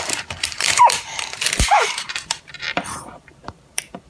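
Thin clear plastic wrapping crinkling as a small toy pony is pulled out of it by hand, with a knock on the wooden tabletop about two seconds in. A few light clicks follow as the plastic toy is set down.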